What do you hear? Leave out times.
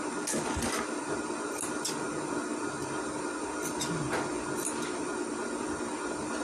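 Scissors and fabric being handled at a sewing machine: a scattering of faint clicks and small snips over a steady faint hum.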